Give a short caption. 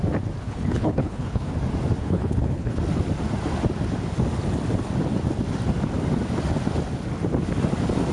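Gusty wind buffeting the camera microphone, over small waves washing onto the shore.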